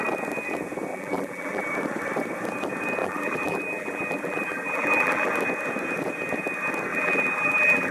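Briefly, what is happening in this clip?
Boeing 777-300ER's two GE90 turbofans at taxi power.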